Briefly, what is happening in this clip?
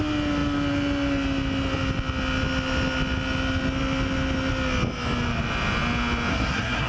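Honda CBR1000RR inline-four sport bike engine running hard at track speed, heard from onboard over a rush of wind. Its pitch rises and falls with the throttle.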